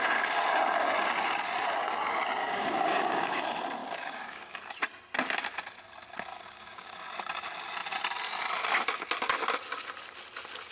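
Skateboard wheels rolling on rough asphalt, then sharp clacks of the board popping and hitting the ground about five seconds in, with a few more knocks of the board a little before the end.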